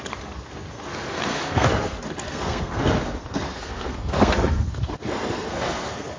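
A large, heavy billboard vinyl sheet being unfolded and flipped over on asphalt. It rustles, crinkles and flaps in several surges, loudest about four seconds in.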